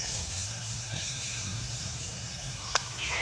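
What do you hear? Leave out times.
Outdoor ambience: a steady low hum.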